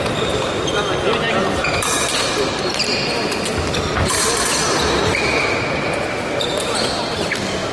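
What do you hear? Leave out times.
Fencing bout in a large, echoing hall: repeated thuds and stamps of the fencers' footwork on the piste and sharp clicks and knocks.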